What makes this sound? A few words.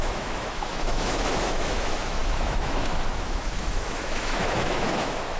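sea waves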